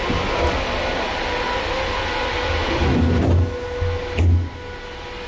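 Iveco refrigerator truck running steadily, with a few sharp knocks and a louder rumbling clatter about three seconds in.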